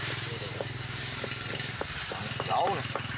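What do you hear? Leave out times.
Cleaver blade knocking on a round wooden chopping board as peeled garlic is chopped.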